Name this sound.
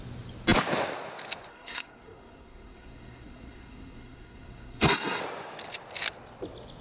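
rifle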